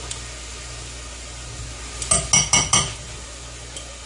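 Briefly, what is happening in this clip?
A metal utensil clinking and tapping on a stainless steel saucepan.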